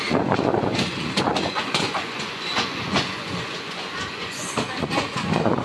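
Passenger train's coaches rushing past at speed on the adjacent track, close by, wheels clacking rapidly and unevenly over rail joints over a steady rushing noise, heard from the window of another moving train.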